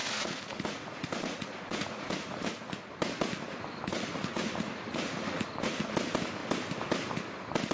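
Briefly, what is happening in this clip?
A 100-shot firework cake firing shot after shot.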